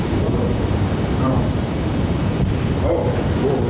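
Steady low rumbling background noise in a meeting room, with faint indistinct voices.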